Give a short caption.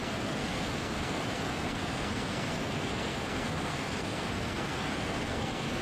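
Steady rushing of a mountain river flowing over stones and small rapids.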